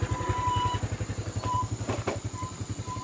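Motorcycle engine idling with a steady, rapid, even putter while stopped.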